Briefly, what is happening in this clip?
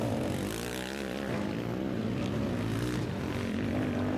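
Sidecar motocross outfits' engines running hard on the throttle as they pass, the engine note rising and falling repeatedly as the riders accelerate and back off through the corner.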